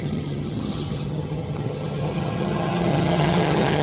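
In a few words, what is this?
passenger train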